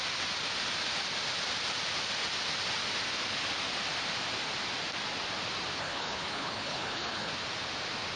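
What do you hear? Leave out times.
Rain-swollen mountain creek rushing down rocky cascades.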